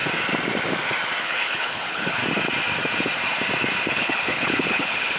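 Steady drone of a Cessna 182 Skylane's piston engine and propeller in flight, heard inside the cockpit as an even hiss-like noise.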